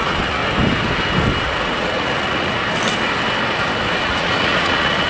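Airbus A320's CFM56 jet engines running on the takeoff run: a steady rumble with a thin high whine, growing a little louder toward the end.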